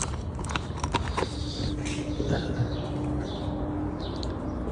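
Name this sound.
room tone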